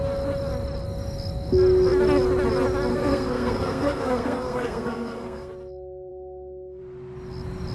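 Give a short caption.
Crickets chirping in a steady pulsing chorus.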